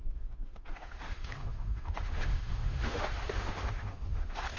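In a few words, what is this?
wading footsteps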